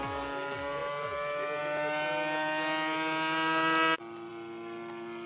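Single-cylinder two-stroke gasoline engine of a DLE 55cc-powered giant-scale RC plane flying overhead, its note rising steadily. About four seconds in it drops abruptly to a quieter, steady drone.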